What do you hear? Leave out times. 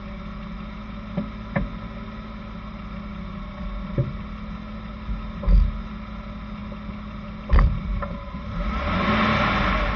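A few knocks against a quiet background.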